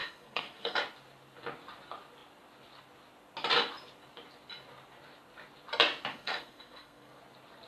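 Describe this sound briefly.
Metal spoon scraping and clinking against a glazed ceramic bowl while stirring a thick chocolate filling, in a few short clusters of clicks with quieter stretches between.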